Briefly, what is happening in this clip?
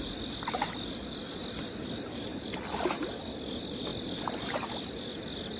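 Crickets chirping in a steady, fast pulsing trill through the night air.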